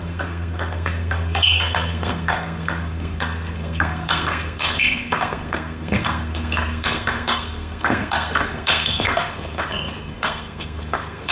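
Table tennis rally: the ball clicking back and forth off the bats and the table in a long string of sharp taps, about two or three a second.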